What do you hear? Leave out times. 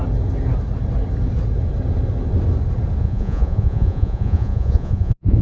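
B&O #6405 diesel locomotive running along the track with a steady low engine rumble.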